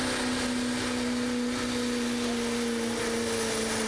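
Pulling truck's engine running at high revs, with one steady pitch that sags slowly.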